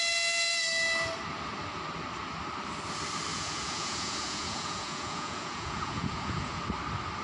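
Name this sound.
train whistle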